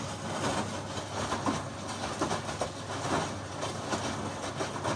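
LG front-loading washing machine drum turning, with wet laundry tumbling and splashing through soapy water in irregular sloshes.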